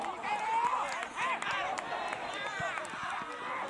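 Several young players shouting and cheering at once, overlapping yells in celebration of a goal.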